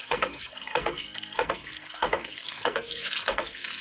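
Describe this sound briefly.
Hydraulic ram pump cycling.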